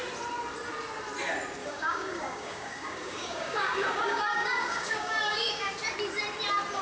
Different perspectives: II D - Torre D'arese, Italy - life in the village - II - perspective D
Kids playing in a nearby house, some other kids arriving, some boys in the park area. In the background sounds from animals (perspective II A) and, more distant, a football training (perspective II C)
Torre D'arese Province of Pavia, Italy